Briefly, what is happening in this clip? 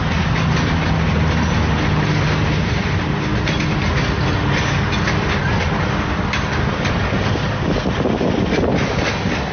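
Freight train cars rolling past, their steel wheels clicking and clacking over the rail joints in a steady rumble.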